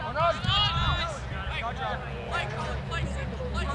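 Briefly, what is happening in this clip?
Indistinct shouts and calls of players and spectators across a soccer field, with a few sharp knocks.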